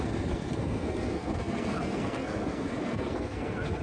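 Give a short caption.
Sea waves surging and washing over rocks in a steady churning rush, with wind buffeting the microphone.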